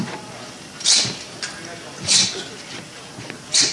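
A boxer shadowboxing, with a short sharp hiss at each punch thrown, four of them about a second apart.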